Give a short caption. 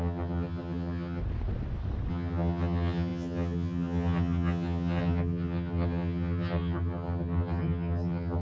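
Wind buffeting the microphone from a moving car, a loud, steady low rumble broken by gusts.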